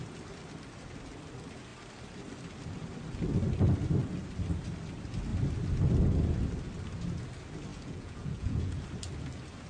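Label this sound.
colour pencil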